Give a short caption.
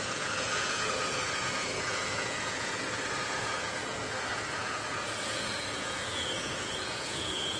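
Husqvarna 110V electric concrete cut-off saw.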